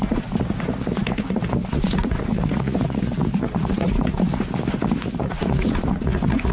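A mass of tennis balls jostling against each other: a dense, continuous stream of soft irregular taps and rubbing over a low rumble, as a badminton shuttlecock pushes through the pile.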